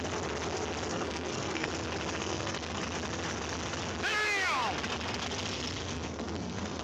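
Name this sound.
race car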